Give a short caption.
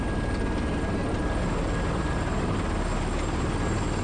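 Helicopter running on the helipad.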